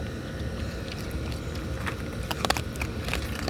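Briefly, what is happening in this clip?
A raccoon crunching dry kibble from a bowl: irregular soft crunches and clicks, with a few quick clusters.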